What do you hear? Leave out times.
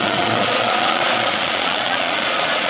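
Lada Niva's engine running while its front bumper winch hauls the mud-stuck car slowly forward on a taut cable. The sound is steady, with a pitch that drifts and bends.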